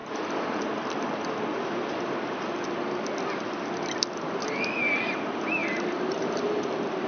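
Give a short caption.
Outdoor ambience.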